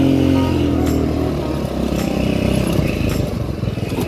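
Small go-kart engine running as the kart drives along, its pitch sinking over the first second or so and then settling into a fast, even pulsing.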